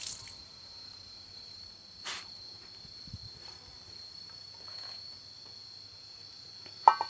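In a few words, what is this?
frying pan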